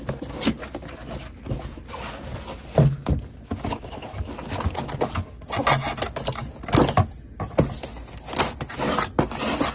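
Cardboard box being opened by hand, its flaps and sides rubbing and scraping, as a clear plastic tray is slid out. Irregular knocks run through it, with a louder thump about two and a half seconds in.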